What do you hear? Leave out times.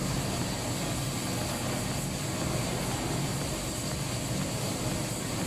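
Factory machinery running steadily: a continuous mechanical drone with a low hum underneath.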